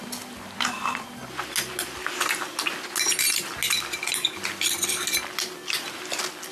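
Chopsticks tapping and clinking against small stainless-steel bowls and dishes during a meal: a scattered string of light, sharp clicks.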